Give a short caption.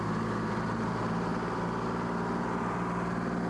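An engine running steadily, a continuous low drone.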